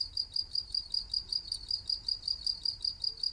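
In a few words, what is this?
cricket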